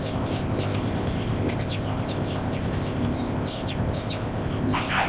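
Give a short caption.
A bird out of sight calls.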